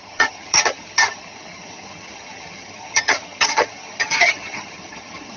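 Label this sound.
spatula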